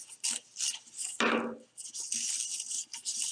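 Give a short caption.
Stiff tulle mesh ribbon rustling and crinkling as it is handled and gathered into bow loops. Two sharper knocks break through.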